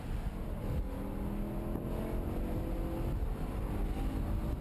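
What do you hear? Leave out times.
BMW M6's naturally aspirated 5.0-litre V10 under hard acceleration, heard from inside the cabin: the engine note runs low.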